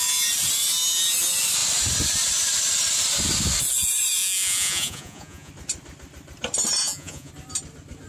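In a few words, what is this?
angle grinder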